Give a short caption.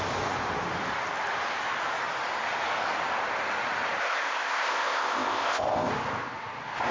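Car tyres thumping over a road bridge's expansion joint, heard from beneath the steel girder deck.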